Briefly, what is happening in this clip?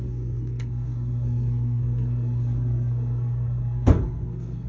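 A steady low hum of a running machine or appliance.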